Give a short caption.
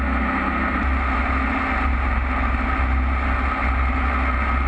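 Jet boat engine running under way, with water rushing past the hull.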